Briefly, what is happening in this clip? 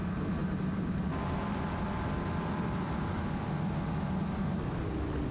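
Bass boat's outboard motor running under way, its pitch climbing as the boat speeds up.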